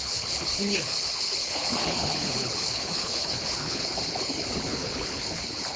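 Insects buzzing in a steady high-pitched drone, over small waves lapping among the shore rocks.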